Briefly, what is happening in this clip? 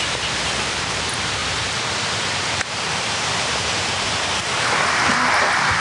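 Steady hiss of falling rain, with scattered light taps and drips.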